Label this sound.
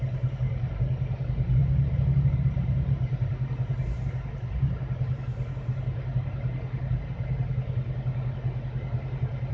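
jeep engine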